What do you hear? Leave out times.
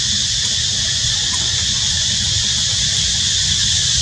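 Steady chorus of insects, a continuous high-pitched buzz that holds an even level throughout, with a low rumble underneath.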